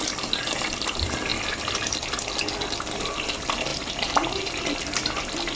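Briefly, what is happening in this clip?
Spinach and chicken curry simmering in a pot: a faint, steady bubbling with many small pops.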